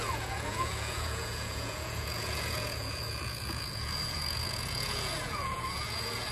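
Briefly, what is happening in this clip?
Off-road 4x4 engine running steadily under load.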